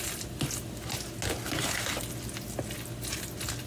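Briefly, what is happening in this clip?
A spoon stirring thick mashed avocado in a plastic food container: soft squishing with irregular scrapes and taps of the spoon against the container.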